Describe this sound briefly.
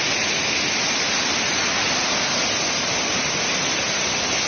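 Elephant Falls' white water rushing steadily over rocks, an even hiss that runs on without a break.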